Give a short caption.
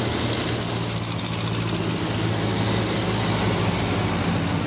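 Vintage tractor engines running steadily as the tractors drive past one after another.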